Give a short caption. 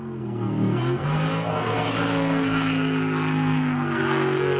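Jet sprint boat's V8 engine running hard at high revs, its pitch shifting up and down several times as the throttle changes.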